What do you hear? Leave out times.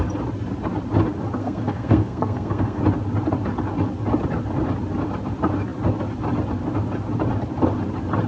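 LG TurboWash front-loading washing machine's drum tumbling a wet cotton load in sudsy water during the steam main wash: a steady motor hum with irregular splashes and soft thuds as the laundry drops in the drum.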